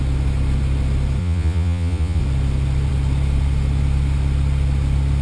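Straight-piped (muffler-deleted) Cummins inline-six turbodiesel of a Dodge Ram 2500, heard from inside the cab while driving: a steady, low engine and exhaust sound that does not change in pitch.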